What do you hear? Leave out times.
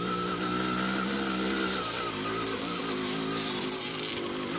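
Dirt bike engine under way, its pitch rising and falling with the throttle.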